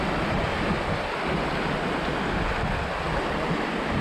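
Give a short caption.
River rapids rushing steadily, with wind gusting on the microphone.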